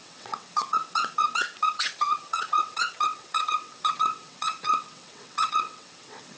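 The squeaker in a plush dog toy squeaking over and over as a dog chews it: about twenty short squeaks of the same pitch, several a second, starting under half a second in and stopping about five and a half seconds in.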